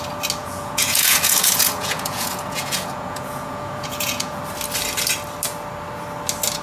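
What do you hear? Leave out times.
Small handling sounds, with scattered clicks, light clatter and rustling, over a steady electrical hum.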